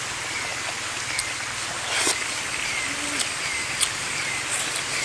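A short chirping animal call repeated about every half second, with a few sharp clicks, the loudest about one and a half seconds in.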